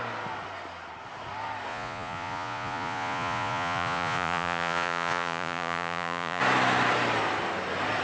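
Land Rover Discovery's 300Tdi turbodiesel engine pulling hard as the vehicle ploughs through deep snow. It grows louder and higher in revs over several seconds, then eases off about seven and a half seconds in.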